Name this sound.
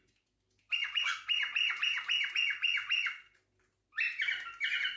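cockatiel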